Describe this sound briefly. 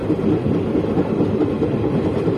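Indian Railways express coach running at speed, heard at its open door: a steady rumble of wheels on the rails with irregular rattling knocks of the wheels over the track.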